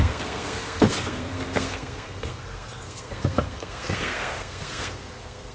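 Several scattered knocks and thumps inside a van cab, the two loudest in the first second or so: handling noise from the camera being carried about and bumping the seats and trim.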